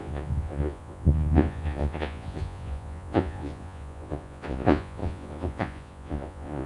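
Irregular hollow plastic knocks and clunks as a rainwater downpipe is fitted into the top of a plastic water butt.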